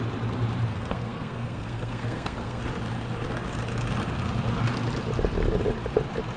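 N-scale model freight train running on layout track: a low, steady electric hum under a faint running whir, with a few light clicks near the middle and toward the end.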